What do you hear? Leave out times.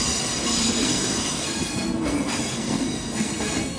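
Passenger trains moving slowly through the station.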